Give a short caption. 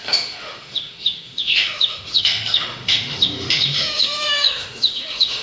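Domestic chicken chick peeping.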